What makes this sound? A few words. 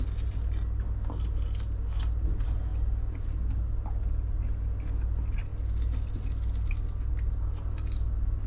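tableware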